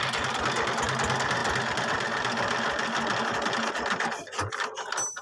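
Single-cylinder S1100-type 16 hp diesel engine, converted to direct injection with a long nozzle, running steadily with even firing pulses. About three and a half seconds in it is shut down: the strokes slow and space out, then stop just before the end.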